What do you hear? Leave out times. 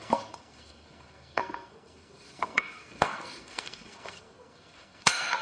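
Sledgehammer blows on a steel socket used as a drift, knocking a Ford Ranger front hub out of its wheel bearing in the steering knuckle. There are sharp, ringing metal strikes.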